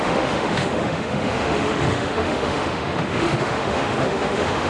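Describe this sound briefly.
Enclosed autorack railcars of a freight train rolling past close by: a steady rumble of steel wheels on rail, with a continual clickety-clack of wheels over the rail joints.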